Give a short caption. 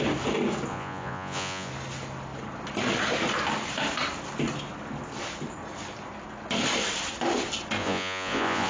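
Soaked rice being scooped out of a steel bowl and poured into a large kazan over the plov base. It comes in irregular rustling, pattering pours, with scrapes and clinks of the scoop against the bowl.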